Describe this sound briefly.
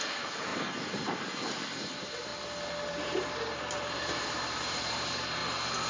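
A steam locomotive.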